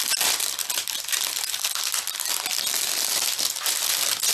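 Plastic packaging crinkling and rustling as it is handled, with a louder, sharper rustle about half a second in.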